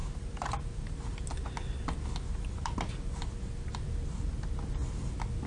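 Scattered, irregular clicks of a computer mouse and keyboard at a desk, faint against a low steady room hum.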